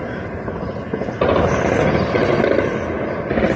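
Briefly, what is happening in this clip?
Gunfire: scattered sharp shots, several of them in quick runs of two or three close together.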